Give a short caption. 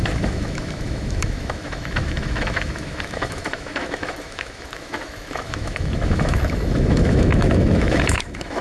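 Mountain bike rattling, its tyres rumbling and crunching down a rough dirt trail at speed.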